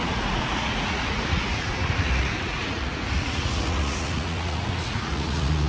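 Steady rain falling on pavement: an even hiss, with wind rumbling on the microphone.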